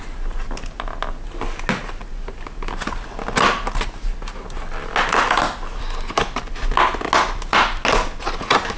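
Stiff cardboard of an advent calendar crinkling and cracking under children's fingers as they press and pry at its small perforated doors: a scatter of short, sharp cracks, thickest in the second half.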